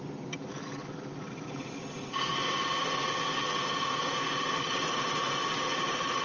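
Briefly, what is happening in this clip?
Twist drill cutting into a collet blank's back end on an Atlas 10-inch lathe, giving a thin steady whine over the running of the lathe.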